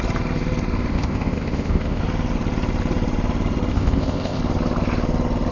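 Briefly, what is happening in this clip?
A small fishing boat's engine running steadily at an even pitch, with a few brief noisy bursts over it.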